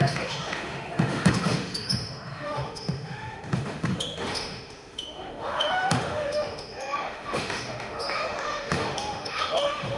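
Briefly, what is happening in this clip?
A basketball being dribbled and bounced on a wooden sports-hall floor during play, in a series of sharp thuds, with players' shouts and calls. The sound echoes in a large hall.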